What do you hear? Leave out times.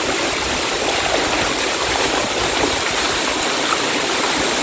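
Steady rush of white water as a mountain stream pours over boulders at the top of a small waterfall.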